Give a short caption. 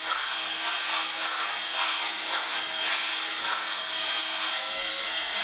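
Corded vacuum cleaner running steadily as it is pushed back and forth across a wood floor. Its motor holds a constant whine over the rush of air.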